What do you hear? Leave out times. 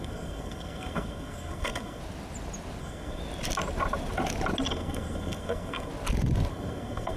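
Songbirds at a window feeder: irregular heavy thumps and sharp clicks as birds land on the feeder and peck at seed, with a few faint high chirps.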